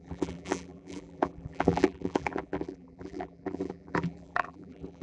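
Plastic grain jar being handled: its screw lid twisted off and grain rattling inside as a hand reaches in to scoop it. The sound is a run of irregular clicks and rattles.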